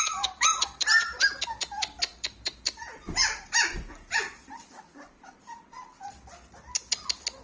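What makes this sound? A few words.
puppy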